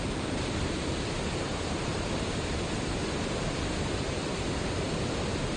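Mountain stream rushing over rocks and a small cascade: a steady, unbroken rush of water.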